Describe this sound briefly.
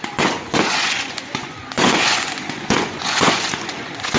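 Aerial fireworks display.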